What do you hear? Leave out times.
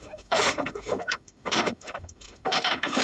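Irregular bursts of scraping, knocking and rattling as a homemade steel lifting frame is handled and fitted to a tractor's three-point hitch.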